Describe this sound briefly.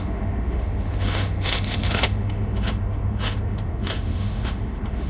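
Bite into a Jack in the Box breakfast taco's crispy fried shell.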